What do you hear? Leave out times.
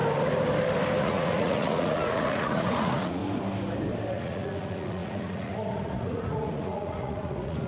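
Turbo-diesel racing truck engines running at speed on a circuit.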